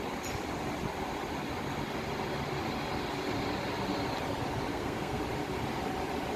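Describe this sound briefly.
South Western Railway Class 444 Desiro electric multiple unit moving slowly along the platform, a steady electric motor whine over wheel rumble. It grows steadily louder as the train draws close.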